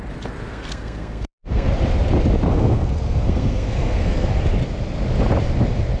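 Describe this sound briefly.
Wind rushing over the microphone of a camera on a moving bicycle, with the steady rumble of riding on the road.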